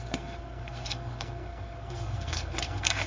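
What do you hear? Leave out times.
Pokémon trading cards being handled and slid against one another.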